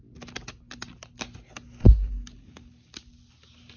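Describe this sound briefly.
Clear protective plastic film being peeled off the sides of an Apple TV 4K, crackling and ticking in a quick irregular run.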